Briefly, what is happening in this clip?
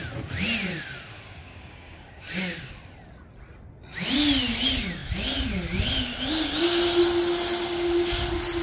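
Electric ducted fan on an RC jet boat spinning up and down in a series of short throttle blips, each a rising-and-falling whine.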